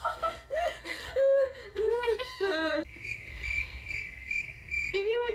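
Girls laughing and giggling with short vocal bursts, then a thin, high, steady tone swelling about three times a second for about two seconds, before the laughing sounds start again near the end.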